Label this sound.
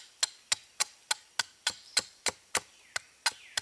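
bow drill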